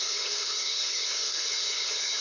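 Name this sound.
angle grinder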